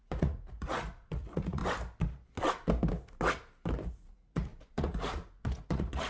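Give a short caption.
Sealed Topps Tier One hobby boxes being shuffled and restacked by hand on a table.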